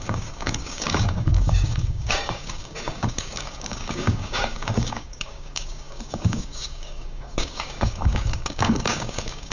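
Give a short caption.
Hands crumbling and crushing thick blocks of reformed gym chalk: dry crunching and crackling, with chunks and powder pattering onto a loose heap.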